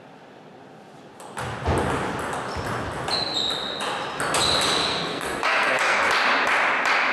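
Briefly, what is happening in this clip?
Table tennis balls clicking off bats and tables in rallies, with more rallies ticking at neighbouring tables.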